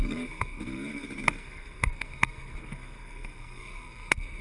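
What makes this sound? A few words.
dirt bike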